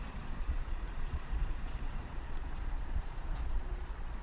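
Vehicle on the road, heard as a steady low rumble with road and wind hiss: a pickup truck towing a fifth-wheel RV under way.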